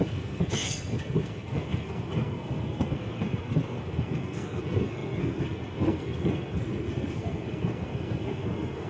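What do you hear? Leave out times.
Passenger train running on the rails, heard from inside the coach.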